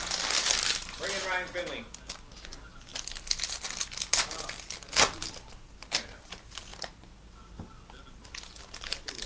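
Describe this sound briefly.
Foil trading-card packs crinkling and tearing as they are handled and opened by hand, in scattered short, sharp rustles with cards sliding between them.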